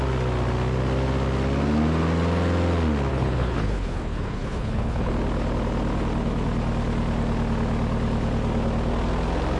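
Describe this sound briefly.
A boat's engine running continuously, its speed rising and falling.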